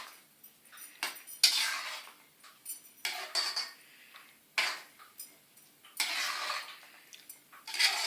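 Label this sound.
spatula stirring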